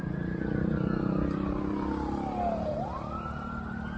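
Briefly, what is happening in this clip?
An emergency vehicle's siren wailing.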